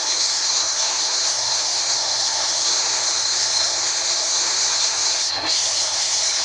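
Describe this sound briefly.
Large vertical band sawmill running steadily, a loud high hiss over a steady hum, as its blade saws through a rain tree log.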